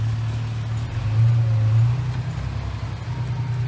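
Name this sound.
truck engine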